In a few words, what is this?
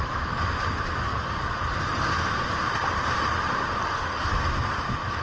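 whitewater rapid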